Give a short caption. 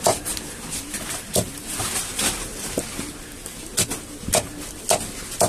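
A heavy knife chopping pumpkin against a wooden block.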